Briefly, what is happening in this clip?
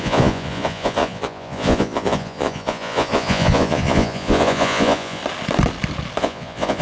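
Professional fireworks display in a dense barrage: many aerial shells and rising comets bursting in quick succession, a near-continuous run of bangs and booms with no pause.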